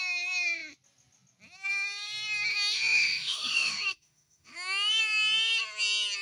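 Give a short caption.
Young tabby cat yowling in distress while held down for castration.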